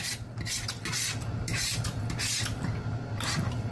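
A metal fork scraping and cutting across a plate, gathering up leftover food in about six short rasping strokes.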